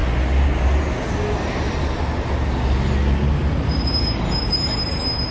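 City street traffic: a steady rumble of passing cars, motorbikes and auto-rickshaws.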